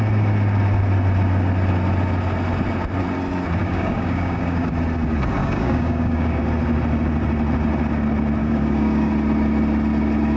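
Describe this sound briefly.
Suzuki Hayabusa's inline-four engine running steadily at cruising revs, heard from on board the moving motorcycle.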